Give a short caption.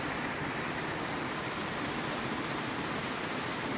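Picanol air-jet weaving looms running at full speed, about 900 picks a minute, in a shed full of running looms: a loud, steady, dense clatter and hiss that does not let up.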